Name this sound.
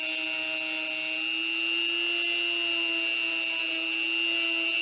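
rotary tool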